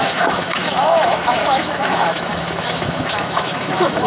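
Hoofbeats of a horse going round a sand show-jumping arena, with one sharp knock about three-quarters of a second in and a brief faint voice just after.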